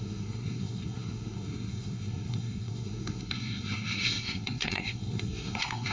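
Steady low hum, with light rustling starting about halfway through and two sharp knocks about a second apart near the end.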